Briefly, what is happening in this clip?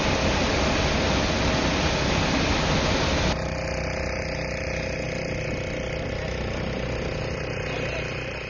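Water from a small waterfall rushing with a steady hiss.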